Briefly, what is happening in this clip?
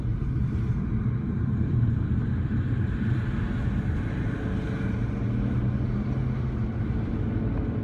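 Car engine and tyre noise heard from inside the cabin while driving, a steady low drone, with a few brief knocks.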